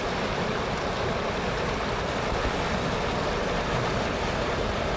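Steady rushing of fast-flowing stream water, a continuous even noise.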